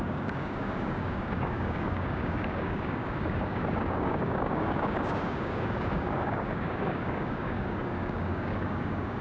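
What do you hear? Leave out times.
Passenger ferry running at speed across open sea: a steady low engine drone under the rushing of its churning wake.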